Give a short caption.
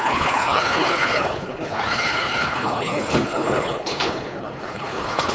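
Car assembly line machinery running with a steady noisy hum.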